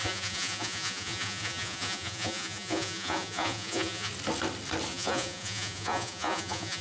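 Slotted spatula stirring and pressing mashed potato in a kadai of hot oil, scraping and tapping on the pan over a faint sizzle. From about two and a half seconds in, the spatula strikes the pan in sharp taps, about two or three a second.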